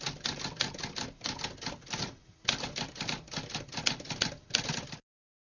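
Typewriter typing: a quick, uneven run of key strikes with a short pause a little over two seconds in, stopping suddenly about five seconds in.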